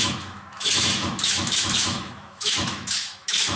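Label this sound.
engine sound effect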